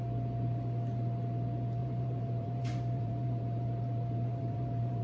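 Steady low mechanical hum of kitchen equipment running, with a faint steady higher tone over it. A single faint click comes about three seconds in.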